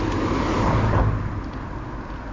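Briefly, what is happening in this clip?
A car passes on the road.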